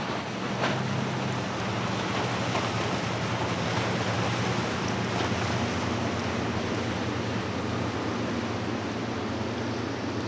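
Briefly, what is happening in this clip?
Center-console boats' twin outboard motors running past at speed: a low engine drone under a steady rush of water from the hull and wake.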